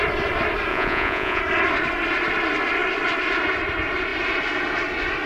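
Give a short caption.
Kingtech K85 G4 turbine of a Hangar9 MB-339 model jet in flight: a steady jet sound with a slow phasing sweep in its tone as the plane moves across the sky.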